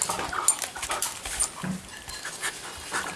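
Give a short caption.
A dog panting while it licks and gnaws at a food-stuffed rubber Kong toy, with irregular clicks, scrapes and a few knocks as the toy shifts about on a foam floor mat.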